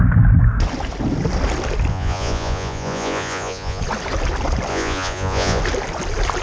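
Double-bladed kayak paddle dipping and splashing in creek water, over a steady wash of water. A loud low rumble fills the first second, then stops abruptly.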